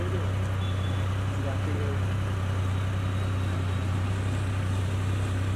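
Motorcycle engine idling with a steady low drone.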